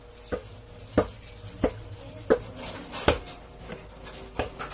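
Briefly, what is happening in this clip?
Basketball dribbled on a hard indoor floor.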